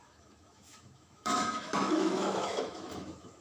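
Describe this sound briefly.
Aluminium cooking pot on the stove: light crackling ticks.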